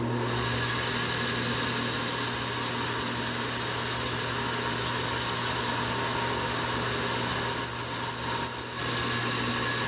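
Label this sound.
lathe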